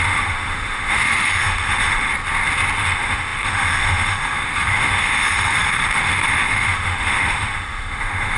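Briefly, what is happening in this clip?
Steady rushing of wind and road noise from riding a road bicycle at speed in a group, with wind buffeting the microphone.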